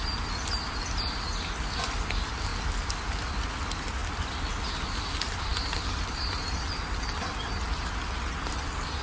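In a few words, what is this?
ambient noise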